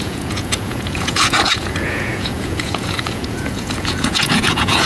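A multi-tool blade cutting through crunchy cooked food, making crackly crunching and scraping in two bouts: about one and a half seconds in, and again near the end.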